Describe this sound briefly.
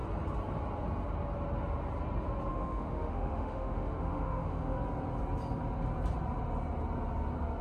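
Interior ride noise of a Scania Citywide LFA articulated city bus under way: a steady low engine and road rumble with a faint whine.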